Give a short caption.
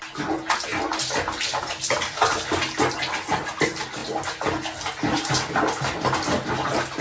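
Bath water splashing and sloshing around a cat being bathed in a foamy tub, irregular and continuous.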